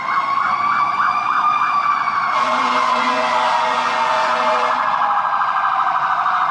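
Fire truck sirens: a slow rising and falling wail overlapping a fast yelp. A steady low horn blast sounds for about two seconds, a few seconds in.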